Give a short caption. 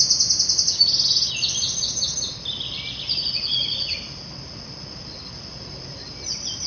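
Birds chirping and calling in short repeated phrases over a steady high-pitched hum.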